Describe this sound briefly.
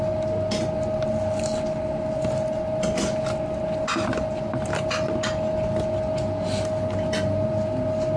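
Scattered clicks and light clinks of a plate being handled while eating by hand.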